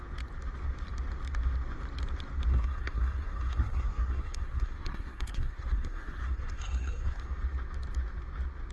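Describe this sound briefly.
Wind buffeting the microphone of a camera on a moving scooter, a heavy steady rumble with road and tyre hiss on a wet road. Scattered sharp ticks run through it, fitting raindrops hitting the camera in a light drizzle.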